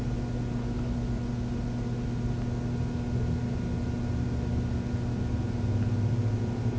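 A steady low mechanical drone with a constant hum, swelling slightly a little before the end.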